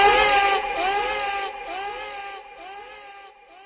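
A high voice's wailing call repeating as an echo, about every half second, each repeat quieter until it fades away.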